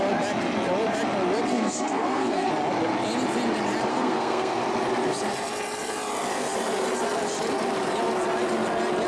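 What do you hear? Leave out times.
Several E-Mod race car engines running around an asphalt oval, their pitch rising and falling again and again as cars pass and accelerate.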